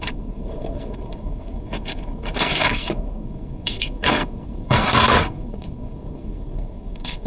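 Light clicks and rustling from handling fineliner pens and their clear plastic case, with a louder clatter about five seconds in.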